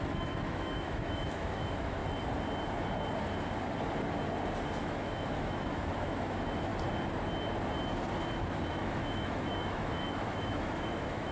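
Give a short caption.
Rail yard switcher's engine running steadily as it moves stored cars.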